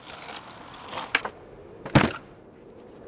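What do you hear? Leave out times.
Skateboard on asphalt.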